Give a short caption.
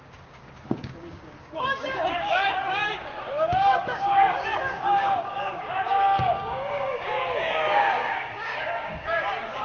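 Footballers' voices shouting and calling to one another on the pitch, heard clearly with no crowd in the stands, with a few thuds of the ball being kicked.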